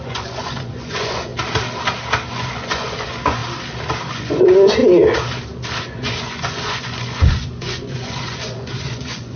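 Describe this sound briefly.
Hands rubbing and squishing soapy lather through short hair: a faint, steady crackle with many small clicks.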